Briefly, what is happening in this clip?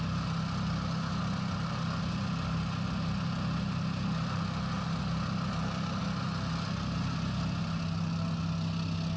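Hovercraft's Honda 690 V-twin engines running steadily at cruising speed, driving a caged propeller.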